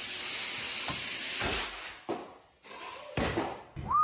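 Compressed air hissing loudly into a tire to seat its bead, ending about one and a half seconds in with a sharp bang, typical of the bead snapping onto the rim. Another knock and a short rising-and-falling whistle follow later.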